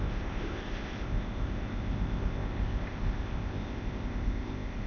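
Irisbus Citelis 18 articulated city bus idling at a stop, its engine giving a steady low hum with a faint constant tone.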